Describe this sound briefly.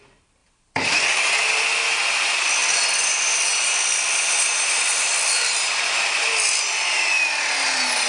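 Two short sharp knocks.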